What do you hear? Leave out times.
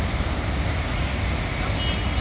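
Steady traffic on a busy city road.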